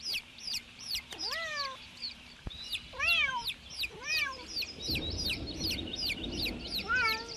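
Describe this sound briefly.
Several young chicks peeping non-stop, a rapid stream of high, falling peeps.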